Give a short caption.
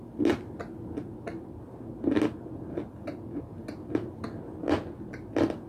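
Close-miked chewing of a homemade Raffaello-style sweet ball: wet mouth sounds with sharp crunchy clicks.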